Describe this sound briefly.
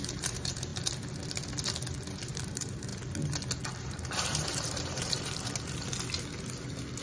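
Egg-coated chicken cheese cutlets deep-frying in well-heated oil in a pan.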